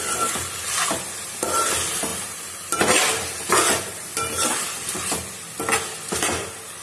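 Chicken pieces sizzling as they fry in oil in a metal pot, while a metal spoon stirs and scrapes through them in repeated strokes, about one or two a second. The chicken is well fried at this stage.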